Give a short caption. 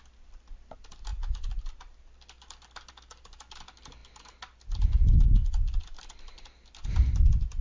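Typing on a computer keyboard.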